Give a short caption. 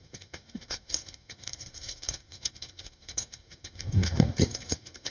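A kitten chewing dry cat kibble, an irregular run of small crisp crunches and clicks.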